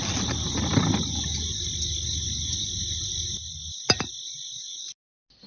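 Steady high-pitched insect chirring with a faint low hum underneath and a couple of sharp clicks about four seconds in; it all cuts off suddenly about five seconds in.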